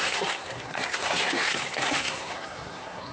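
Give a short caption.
A hooked trout splashing and thrashing at the surface of a shallow stream as it is played in, over the steady sound of running water.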